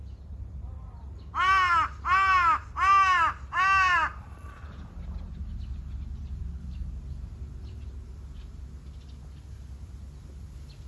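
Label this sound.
crow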